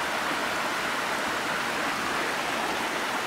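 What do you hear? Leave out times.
Waterfalls pouring into a pool: a steady, unbroken rush of falling and splashing water.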